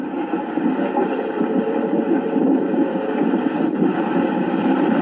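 Steady, muffled wind and sea noise aboard a sailing ship, with a faint steady hum underneath and one small click about a second in.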